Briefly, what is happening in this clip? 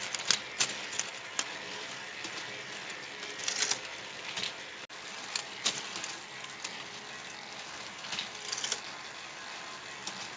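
All-K'NEX automated parts feeder running off one electric motor: plastic gears, crank and linkages turning with a steady mechanical whir and irregular plastic clicks and clacks.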